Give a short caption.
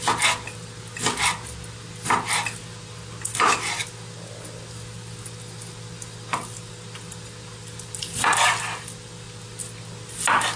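Kitchen knife cutting raw chicken breast into cubes on a wooden cutting board.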